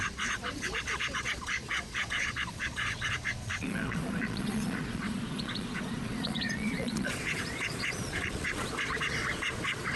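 Mallard drakes giving runs of quick, short, raspy notes, about five a second, which stop for a few seconds and then start again. A sharp click comes near the end.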